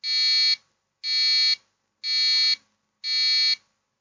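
Arduino-driven buzzer beeping a 255 Hz test note: half-second beeps, once a second, about five in all. A buzzy, high-sounding tone showing the buzzer circuit works.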